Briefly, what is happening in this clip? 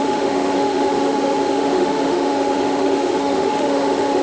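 A steady machine hum holding a few constant tones, with no change in pitch or level.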